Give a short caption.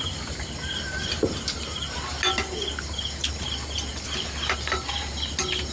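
Eating by hand from a plastic plate: fingers mixing rice and curry and scraping the plate.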